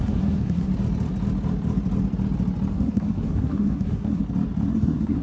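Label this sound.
motorcycle engine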